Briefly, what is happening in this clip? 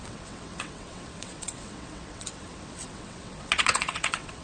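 Typing on an Ikki68 Aurora mechanical keyboard with a silicone plate dampener, no case dampeners and tuned Durock V2 screw-in stabilizers. A few single keystrokes come first.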